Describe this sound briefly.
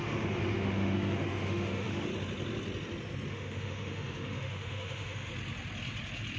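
Engine of a heavy construction vehicle running with a steady low hum that slowly fades.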